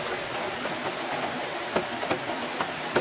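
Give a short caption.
A broad-bladed knife chopping into a green bamboo pole: a run of sharp, irregular chops, over the steady rush of a stream.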